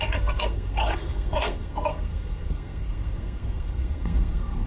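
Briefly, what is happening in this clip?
A cloth rubbing oil into a knife's wooden handle.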